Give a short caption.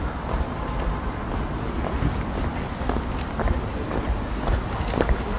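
Outdoor pedestrian-area ambience over a steady low rumble: the murmur of people talking around.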